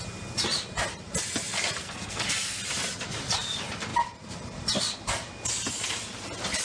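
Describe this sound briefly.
Fully automatic PET stretch blow moulding machine running.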